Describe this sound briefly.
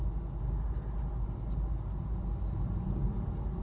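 Heavy road traffic: a steady low rumble of vehicle engines and tyres.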